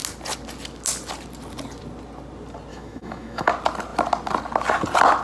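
Hands handling a clear plastic slime palette and pulling out a lump of slime: scattered light clicks and taps, bunching up in the second half, with one sharper knock near the end.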